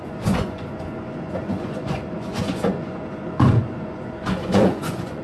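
A few scattered knocks and clunks of containers and a door being handled, the loudest about three and a half seconds in, over the steady hum of an air fryer running.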